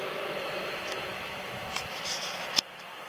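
Steady, even rumble-hiss of a vehicle running along the railroad track by the river, slowly fading. It ends with a sharp click about two seconds in, after which the sound is quieter.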